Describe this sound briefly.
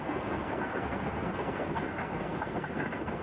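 Freight wagons of a mixed goods train rolling past at speed, their wheels clattering over the rails with a steady rumble.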